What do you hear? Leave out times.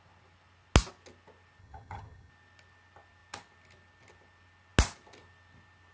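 K'nex plastic rods and connectors clicking and snapping together as they are fitted by hand.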